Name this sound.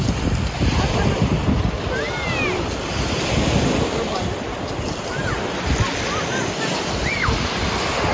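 sea waves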